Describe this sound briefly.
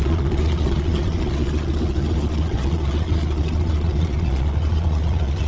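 Curtiss SB2C Helldiver's 14-cylinder Wright R-2600 radial engine running at taxi power with a steady, deep drone, growing slightly quieter as the aircraft taxis away.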